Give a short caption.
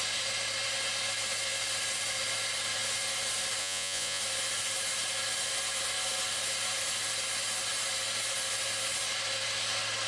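Small electric bench belt sander running with a steady motor hum while steel is ground on the belt, a harsh continuous hiss.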